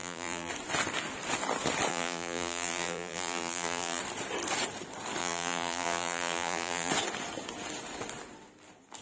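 Plastic packaging crinkling and rustling as hands twist and pull open a grey plastic mailer bag, a dense run of crackles that fades out near the end.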